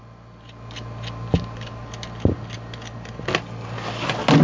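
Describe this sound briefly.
Scattered clicks, knocks and clunks of hands and tools working on boat batteries in an engine room, over a steady low hum.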